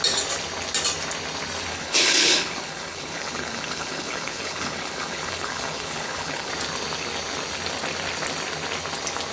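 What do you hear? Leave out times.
Fish curry with potatoes and tomatoes simmering in a pot, its thick gravy bubbling steadily.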